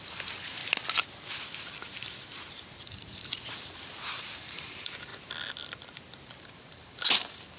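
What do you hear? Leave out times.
Fire steel (ferrocerium rod) scraped in short, sharp strikes.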